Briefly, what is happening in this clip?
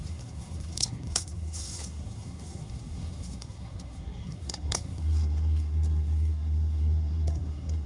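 Running noise inside a Shinkansen passenger car.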